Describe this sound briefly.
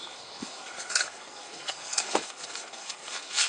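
Hands handling a nylon dome tent and its poles: fabric rustling with many scattered sharp clicks and taps of poles and gear.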